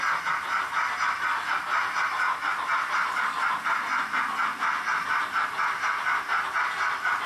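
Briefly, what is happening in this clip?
Roco HO-scale model steam locomotive's DCC sound decoder playing steady, rhythmic steam chuffing with hiss through the model's small speaker.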